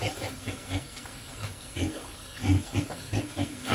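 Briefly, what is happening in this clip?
Pigs grunting.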